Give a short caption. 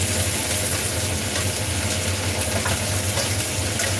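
Cabbage sizzling as it is stir-fried in a wok, with a wooden spatula and chopsticks now and then clacking and scraping against the pan, over a steady low hum.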